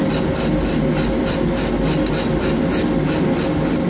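Metal palette knife scraping and scooping sculpture paste off the work surface: a run of short scrapes, about three or four a second.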